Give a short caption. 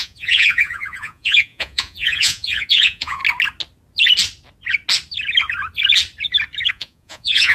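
A budgerigar warbling: a steady stream of fast, scratchy chirps and chatter broken by sharp clicks, with brief pauses.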